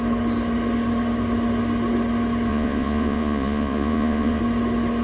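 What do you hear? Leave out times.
Egg incubator's fan motor running with a steady, even hum.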